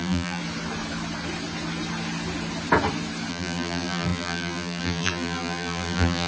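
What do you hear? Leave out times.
Water moving in a large fish tank over a steady low hum, broken by a few short splashes and knocks as a net is worked through the water after a tarpon.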